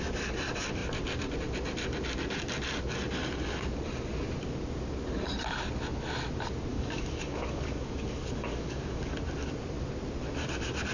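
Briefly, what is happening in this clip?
Sandpaper rubbed back and forth over the stainless steel back of an iPod touch 4th generation, brushing the polished metal to a matte finish: a steady scratchy sound of many quick strokes with short pauses.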